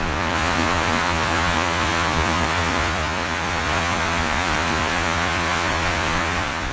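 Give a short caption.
Heavy, steady rush of water cascading down a water-park wall feature and splashing into a shallow pool.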